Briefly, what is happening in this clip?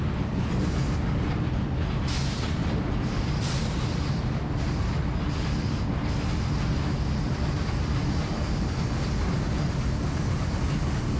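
Freight train rolling past, a steady loud rumble of wagon wheels on the rails.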